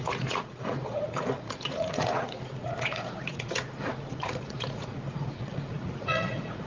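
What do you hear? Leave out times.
Grey gym-chalk, cornstarch and charcoal reforms crumbled and squeezed by hand in a tub of water: irregular wet squelching, crackling and splashing with sharp clicks.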